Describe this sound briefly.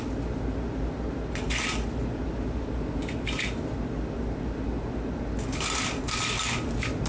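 Young northern mockingbird giving short, scratchy, noisy notes at irregular intervals, about a dozen in all, some in quick pairs, over a steady low hum.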